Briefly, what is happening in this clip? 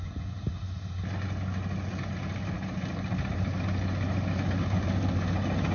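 Kubota DC70 combine harvester running steadily while cutting and threshing rice: a constant low engine hum.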